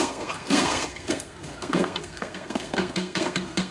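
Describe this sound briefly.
Scattered clicks, taps and rustles of snack packaging and small items being handled on a tabletop.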